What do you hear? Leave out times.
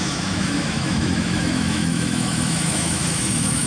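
Engine of a passing motor vehicle.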